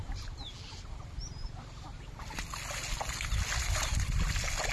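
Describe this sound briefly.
Small birds chirping over and over, short quick calls, over a low rumble of wind on the microphone.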